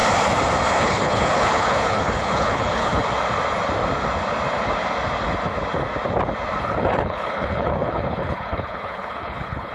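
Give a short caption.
Electric-hauled container freight train passing through a station at speed.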